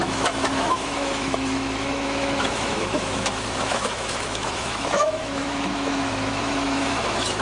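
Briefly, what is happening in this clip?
An excavator's bucket crushing a large metal drum-shaped object, with dense hissing, crunching and scattered knocks over the machine running.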